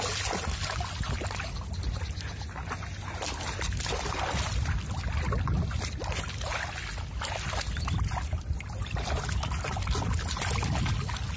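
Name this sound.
water splashing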